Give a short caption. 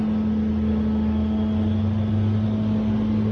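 Engines of tracked amphibious assault vehicles running in a ship's enclosed steel well deck.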